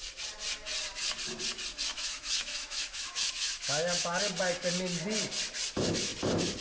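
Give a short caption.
Hand sanding.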